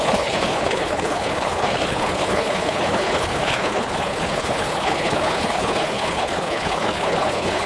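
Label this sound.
rain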